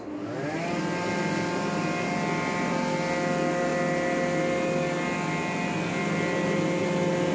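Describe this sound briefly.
Electric ginger garlic paste grinding machine switched on.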